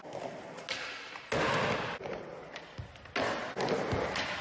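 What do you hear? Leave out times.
Skateboard on concrete.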